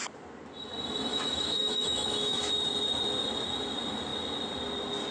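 Railway train with a steady, high-pitched squeal from its wheels on the rails, setting in about a second in.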